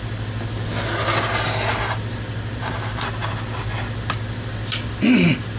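Rotary leather cutter's blade rolling along a steel ruler through cowhide, a soft rasping cut about a second in, over a steady low hum. Near the end comes a brief vocal sound that falls in pitch, the loudest thing here.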